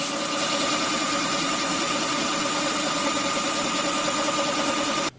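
Braun Multiquick 5 food processor motor running steadily with an even hum while it whips egg whites, then switched off abruptly near the end.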